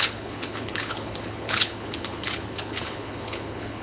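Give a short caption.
Oiled hands pressing and smoothing soft pizza dough flat on parchment paper.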